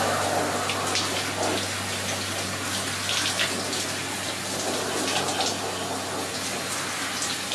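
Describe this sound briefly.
Shower spray running, hitting a wet plastic suit and tiled walls, with a low steady hum underneath.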